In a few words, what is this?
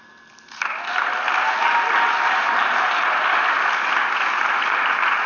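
audience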